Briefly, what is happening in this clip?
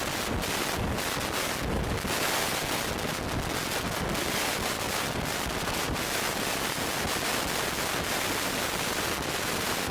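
Strong tornado inflow wind buffeting the microphone.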